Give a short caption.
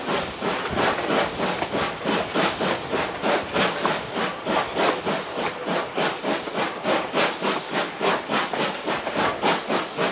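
Narrow-gauge steam tank locomotive 1047 running, its exhaust chuffing in an even, rapid rhythm with steam hiss.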